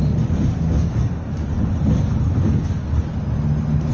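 Running noise of a 71-619A tram heard from inside the car as it rolls slowly along curved track: a steady low rumble of wheels and running gear, with a few faint clicks.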